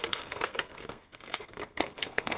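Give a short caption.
Thin clear plastic board-game insert tray and lid crackling and clicking as they are flexed and pulled out of the box.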